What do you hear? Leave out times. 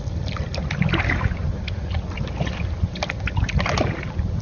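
Canoe paddle strokes on calm water: irregular small splashes and drips from the paddle blade.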